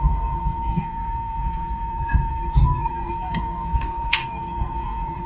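Airliner cabin noise while taxiing: a low rumble with a steady high whine, broken by a few light clicks and one sharp click about four seconds in.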